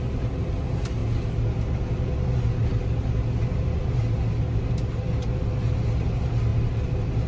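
Combine harvester running steadily while harvesting: a loud, even engine drone with a steady higher hum above it.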